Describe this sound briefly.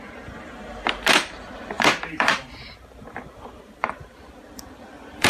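Dominoes clacking against each other and against a wooden tray as a small child handles them: a handful of sharp, separate clacks at uneven intervals.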